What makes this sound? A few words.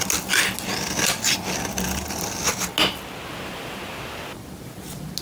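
soap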